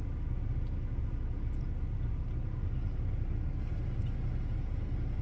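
Steady low rumble of a car running, heard from inside the cabin, with a few faint small clicks.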